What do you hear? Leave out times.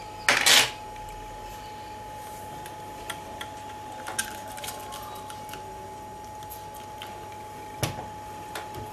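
Small clicks and taps of soldering tools being handled at a workbench during SMD chip soldering.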